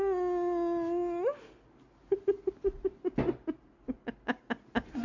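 A woman's staged moaning: one long held moan that slides up in pitch as it ends, then after a short pause a quick run of short rhythmic 'ah' sounds, about five a second.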